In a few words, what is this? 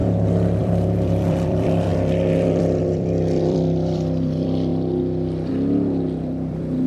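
boat engine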